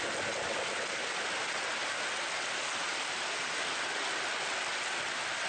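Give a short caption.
O-gauge three-rail model steam locomotive and freight train running past on sectional track, a steady mechanical rattle of wheels and motor.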